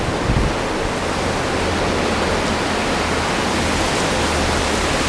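Steady hiss of blizzard wind blowing through the trees and falling snow, with a faint low hum underneath.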